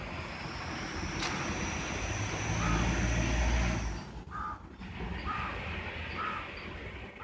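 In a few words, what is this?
vehicle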